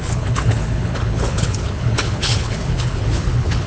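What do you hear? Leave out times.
Road traffic.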